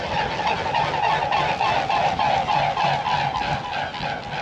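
Geese honking in a rapid run of calls, about five a second, fading near the end.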